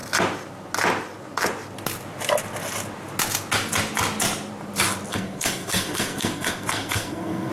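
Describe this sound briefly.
Chef's knife chopping vegetables on a plastic cutting board: separate cuts.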